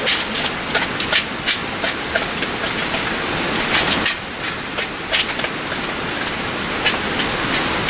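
Two dogs eating dry kibble from bowls, with irregular sharp crunches and clicks of food against the bowls. Under them is a steady hiss, likely rain on the tent, and a constant faint high whine.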